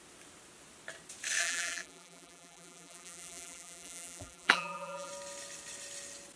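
Seasoning shaken from a shaker into glass mason jars with short bursts of hiss. Just before four and a half seconds in, a glass jar gets a sharp clink and rings with a clear tone that fades over about two seconds.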